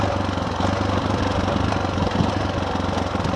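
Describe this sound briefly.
Single-cylinder four-stroke KTM dirt bike engine running under way on a rough scrub track, with frequent knocks and rattles from the bumps.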